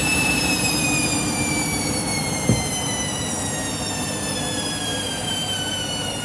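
Candy Grand'O Vita 7 kg front-loading washing machine spinning a half load and slowing down: the motor's high whine falls steadily in pitch and the running noise eases off. A single knock about two seconds in.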